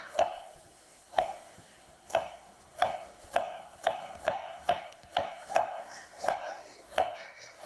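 Knife cutting carrots on a cutting board: about fourteen sharp, separate chops, a little under two a second.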